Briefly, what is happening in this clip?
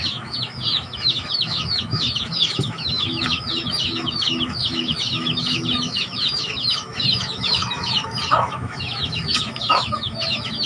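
Chickens calling: a fast, continuous chatter of short high peeping calls.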